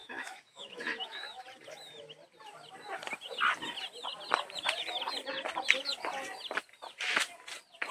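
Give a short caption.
Chickens: a hen clucking among her chicks, which peep in many short, high cheeps.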